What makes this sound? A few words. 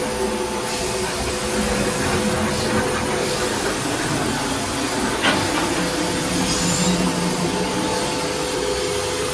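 CNC cutter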